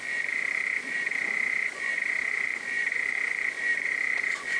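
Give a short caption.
Male African clawed frog (Xenopus laevis) giving its advertisement call.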